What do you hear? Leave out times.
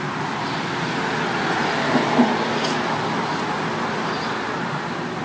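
Steady street traffic noise, the hiss and rumble of passing cars.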